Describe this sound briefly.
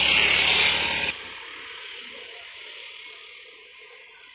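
A motor vehicle passing close by.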